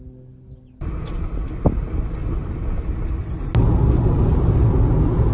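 Road and engine rumble inside a moving car's cabin at highway speed, a steady low-heavy noise that cuts in suddenly about a second in and steps up louder after a sharp click just before the four-second mark.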